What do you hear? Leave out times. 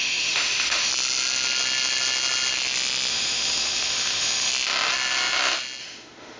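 AC TIG welding arc on an aluminium air-conditioning pipe, at about 35 amps, giving a steady buzz.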